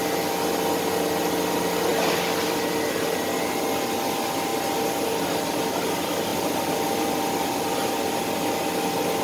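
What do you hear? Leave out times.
Steady mechanical drone of industrial machinery at a slaughterhouse loading bay, with several held tones.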